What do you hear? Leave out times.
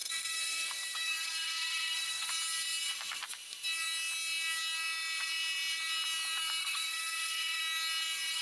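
End mill on a milling machine cutting an aluminium billet: a steady high, many-toned whine from the cut. It dips briefly several times.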